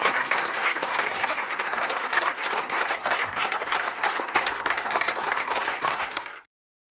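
A large crowd of people applauding, many hands clapping at once, until the sound cuts off suddenly about six and a half seconds in.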